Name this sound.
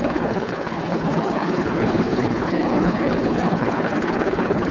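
helicopter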